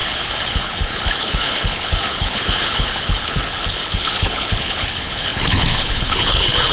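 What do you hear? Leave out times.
Wind buffeting the microphone over waves washing against jetty rocks.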